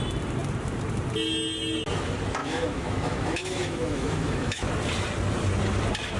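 Metal spatula clanking and scraping against a large wok as rice is stir-fried, a knock every second or so. A vehicle horn honks once, briefly, about one and a half seconds in, over street traffic noise.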